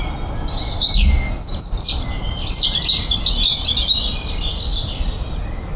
Rue des Agneaux, Orgerus, France - Robin singing - end of the day - third weeks of spring
I was on a quiet street, I was locking for a zone where I can heard differents bird's sound at the end of this sunny day.